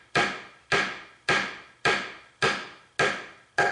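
Light, even hammer taps driving a brass stoptail bridge stud well into a guitar body: seven strikes about two a second, each with a short ring. Kept light so the well goes in straight.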